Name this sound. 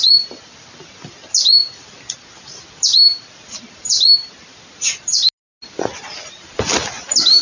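bird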